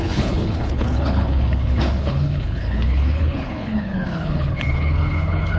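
Heavy truck engine running with a steady low rumble, while a siren wails slowly up and down over it.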